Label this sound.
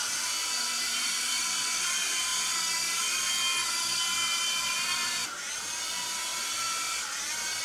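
RC helicopter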